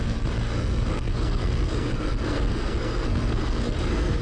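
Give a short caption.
Yamaha scooter engine running while riding in traffic, mixed with loud wind rush on the microphone.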